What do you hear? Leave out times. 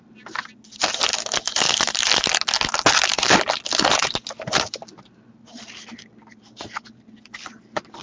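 Foil wrapper of a hockey-card pack being torn open and crinkled by hand. A few sharp crinkles come first.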